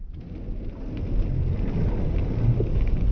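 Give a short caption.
Mountain bike riding down a dirt singletrack.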